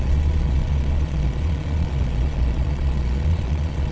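Boat engine idling steadily with a low hum.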